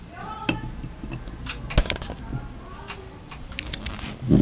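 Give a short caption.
Handling noise from a decorated glass bottle being picked up, turned and stood back down.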